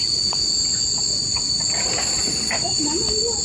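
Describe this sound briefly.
Insects droning steadily in two high, unbroken tones.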